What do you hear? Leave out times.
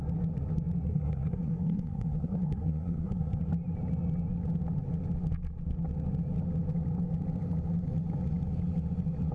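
Steady, loud low rumble of wind and road vibration on a bicycle-mounted action camera while riding along a paved bike path.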